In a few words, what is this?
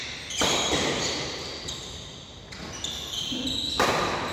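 badminton racket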